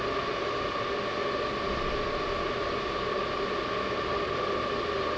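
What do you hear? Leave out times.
Steady hum and hiss holding several fixed tones, heard from a go-kart sitting still on an indoor kart track.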